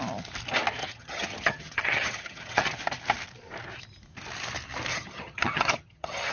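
A zip-top plastic bag crinkling and rustling as it is unzipped and handled, with light clicks and clinks from the metal tin case being slid out of it.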